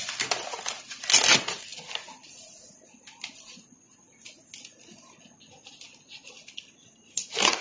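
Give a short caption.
Paper crinkling and rustling in irregular short bursts as torn scraps of paper are handled and pressed down onto a glued sheet.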